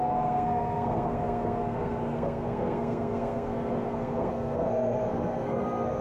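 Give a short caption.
Running sound inside a Seibu 30000 series electric train: the motor whine is falling slowly in pitch as the train slows, with wheels clicking over rail joints. The car's air conditioning hums steadily underneath.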